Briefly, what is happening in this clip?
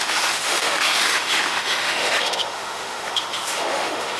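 Rustling of large zucchini leaves as the plants are pushed aside, with irregular swells of rustle and a few light ticks.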